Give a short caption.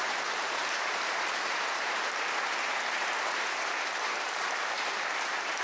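Audience applauding steadily: many hands clapping in a large hall.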